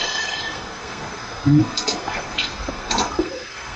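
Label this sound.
computer mouse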